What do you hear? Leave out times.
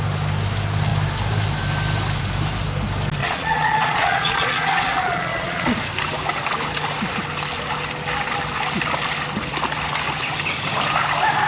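Outdoor rural ambience: a rooster crows a few times, short falling calls, over a steady low hum and a thin, steady high tone.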